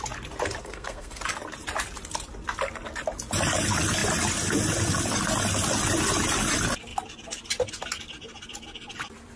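Water splashing and running from a tap in a sink while a small puppy is washed, with a louder stretch of water noise in the middle that stops abruptly.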